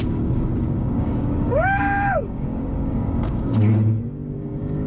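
Lexus RC F Fuji Speedway Edition's 5.0-litre naturally aspirated V8 running under load on a race track, heard from inside the cabin. A brief high tone rises and falls about two seconds in, and the engine note surges then drops off about four seconds in.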